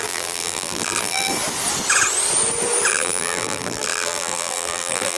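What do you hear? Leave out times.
Electric radio-controlled GT cars racing on an asphalt track: a steady hiss of motors and tyres, with high whines rising and falling as cars pass.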